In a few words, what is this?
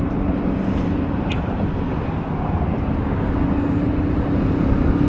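engine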